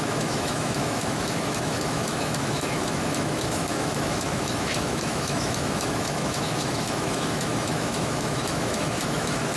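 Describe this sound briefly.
Turbo convection oven running while it cooks pork chops: a steady fan whir with a stream of small ticks and crackles over it.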